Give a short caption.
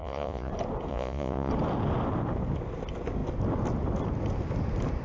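Wind buffeting the microphone in gusts, over the rumble of longboard wheels rolling on a concrete promenade.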